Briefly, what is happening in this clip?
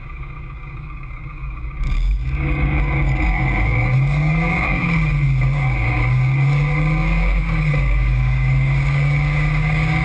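Caterham Seven engine heard from the open cockpit with wind rushing past, running steadily at part throttle.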